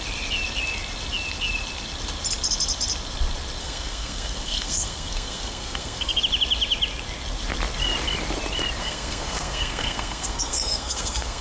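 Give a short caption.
Birds calling with scattered short chirps and trills over a steady low background rumble.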